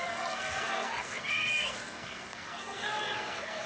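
Spectators shouting encouragement to passing runners, the calls faint and distant, over a steady open-air crowd hiss.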